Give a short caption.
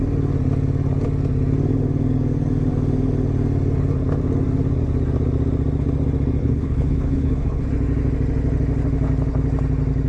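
KTM 1090 Adventure R's V-twin engine running at a steady, low pace as the bike rides up a rocky trail.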